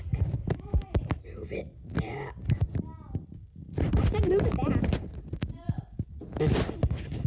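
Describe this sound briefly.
Children's voices calling out in snatches over a busy stream of thumps and knocks from running feet, jumping and the handheld camera being jostled.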